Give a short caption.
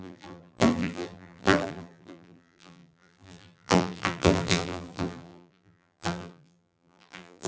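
Plastic shampoo and toiletry bottles being knocked off a bathtub ledge by a small dog, thudding and clattering into the empty tub. A dozen or so separate knocks, several in quick runs, with short quiet gaps between them.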